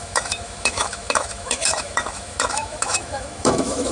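Metal spoon tapping and scraping against a bowl and the rim of a metal cooking pot as ghee is knocked off it into sugar syrup: about ten sharp clinks at an uneven pace, the loudest a little after three and a half seconds in.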